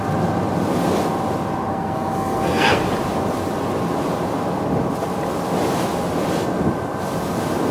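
Cabin noise aboard a Venetian water bus (vaporetto) under way: a steady engine drone with a thin, steady hum over it, and a rush of water and wind. A brief hiss about two and a half seconds in.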